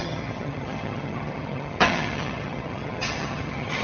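Steady gym background rumble, with a sharp knock about two seconds in and a lighter one just after three seconds, from the phone being handled as it is turned down toward the floor.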